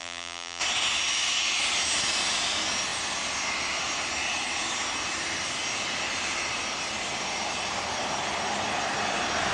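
Embraer Legacy 500 business jet taxiing, its twin Honeywell HTF7500E turbofans running steadily at low power: a broad rush with a thin high whine over it, swelling slightly about one and a half seconds in.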